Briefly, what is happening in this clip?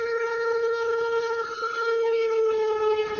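Indian Railways WAP-5 electric locomotive sounding one long horn blast as it comes past.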